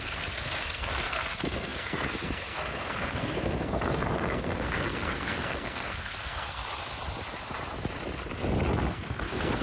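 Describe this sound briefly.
Wind rushing over the microphone while skis hiss and scrape across groomed spring snow.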